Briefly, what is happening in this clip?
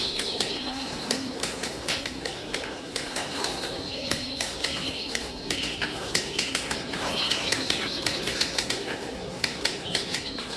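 Birds chirping repeatedly over the splashing and sloshing of water as clothes are washed by hand in a metal basin.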